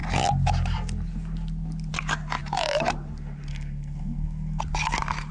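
Scraping and clicking of a utensil against a cooking pot of pasta, in short irregular strokes over a steady low hum.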